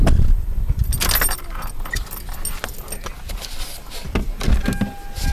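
Keys jingling and the rattle and knock of the camera being handled inside a vehicle, over a low rumble, with two brighter bursts of jingling about a second in and near the end. A steady high tone comes in about four and a half seconds in.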